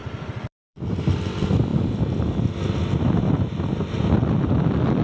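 Yamaha Aerox scooter's bored-up 190cc single-cylinder engine running under way with an even, rapid pulsing. After a short cut about half a second in, wind buffeting on the microphone covers most of the engine.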